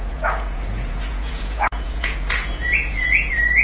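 A few short, separate animal yips, then a high wavering whine in the last second, over a steady low electrical hum.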